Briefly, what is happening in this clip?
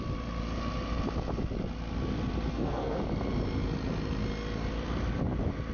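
Allis-Chalmers 720 garden tractor's engine running steadily under load as its rear-mounted tiller churns the soil, with irregular short knocks mixed in.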